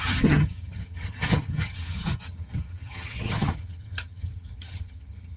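Rustling and crinkling of cardboard, plastic wrapping and paper as packaging is rummaged through and a remote control is pulled from its bag, with a few light clicks near the end. Loudest in the first second, then trailing off.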